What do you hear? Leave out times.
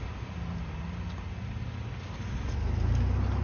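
Cars driving on a road: engine and road noise from a Subaru WRX and the camera car close to it, with a heavy low rumble.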